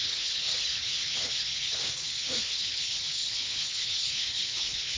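A flock of sparrows chirping all at once in a dense, steady chorus with no single call standing out. A low rumble comes in near the end.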